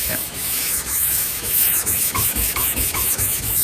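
320-grit sandpaper on a round hand-held pad rubbed over a car's painted hood, a continuous rubbing noise with uneven rises in strength from stroke to stroke.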